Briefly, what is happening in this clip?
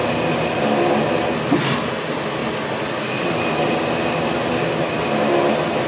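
BL-X36 slant-bed CNC lathe threading a steel part.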